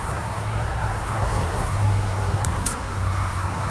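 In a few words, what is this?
ambient noise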